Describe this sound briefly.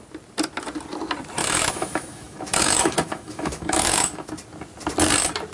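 Sharp plastic clicks and scrapes as rocker switches are prised out of a vacuum cleaner's plastic handle.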